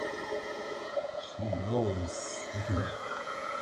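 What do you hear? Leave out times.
Amarine Made inline blower switched on and running, a loud steady whir with a hum in it, starting abruptly.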